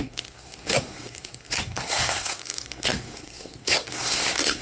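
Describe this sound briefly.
Hands kneading and squeezing a thick glossy slime full of small foam beads, making dense, irregular crackling and clicking that comes in clusters with brief lulls.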